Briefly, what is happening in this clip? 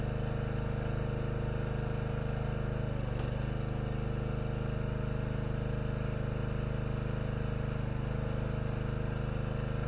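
Small gasoline engine of a hydraulic log splitter running steadily.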